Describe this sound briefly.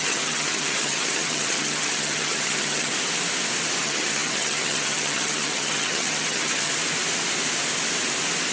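Fast, shallow river rushing over rocky riffles: a steady, unbroken rush of water.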